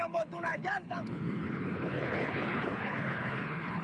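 Jet engine noise from a Boeing 727 cargo plane passing very low overhead on its takeoff run, a loud rush that builds about a second in and then holds steady.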